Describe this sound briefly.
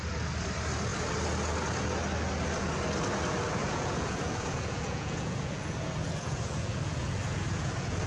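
Steady road-traffic noise.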